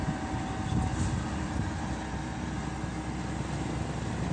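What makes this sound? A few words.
bulldozer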